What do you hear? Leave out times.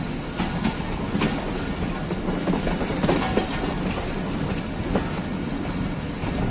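Wheels of a moving passenger train, heard from a coach door: a steady rumble on the track with irregular clicks as the wheels cross rail joints and points.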